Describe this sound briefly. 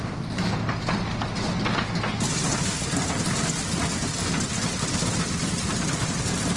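New Idea corn picker on an International 686 tractor running: a dense, steady rattle of ear corn tumbling over the husking bed and elevator, over the tractor's engine.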